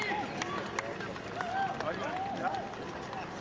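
Footfalls of a pack of marathon runners on the road, mixed with people's voices calling out around them, and a few sharp clicks.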